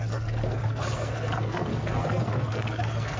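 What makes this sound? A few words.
trolling motor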